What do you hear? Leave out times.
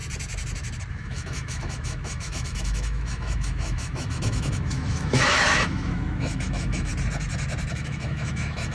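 Paper blending stump rubbing over graphite on sketch paper, a faint steady scratchy rubbing as the shading is worked out. Five short, louder scuffs break in at intervals.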